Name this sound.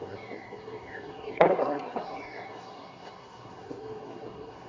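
bird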